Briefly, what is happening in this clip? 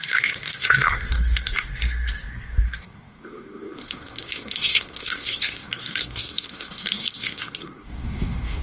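Thick liquid makeup mixture pouring from a small glass beaker into a round metal pan, heard close up as two stretches of wet dripping and dense little crackles.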